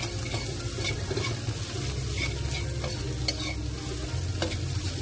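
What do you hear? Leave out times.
Fried rice sizzling in a wok over high heat while a metal slotted spatula stirs and scrapes through it.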